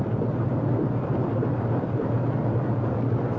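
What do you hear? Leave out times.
A steady, even rumble of noise with a low hum underneath.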